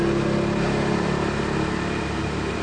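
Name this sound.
road traffic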